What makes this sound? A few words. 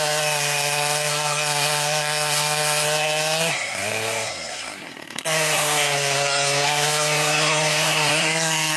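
chainsaw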